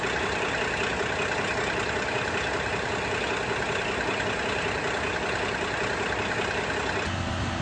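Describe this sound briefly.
KiHa 183 diesel railcar's engines running steadily.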